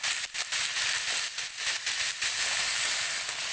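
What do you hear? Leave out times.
Sliced button mushrooms and vegetables sizzling in a hot wok with a steady frying hiss, stirred and turned with a metal spatula.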